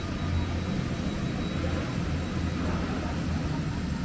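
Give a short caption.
Steady low drone and hum of cable extrusion line machinery running in a factory hall.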